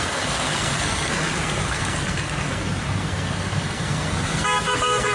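Cars wading slowly through a flooded street, with a steady wash of water and engine hum. Near the end a car horn honks in a rapid string of short toots, louder than everything else.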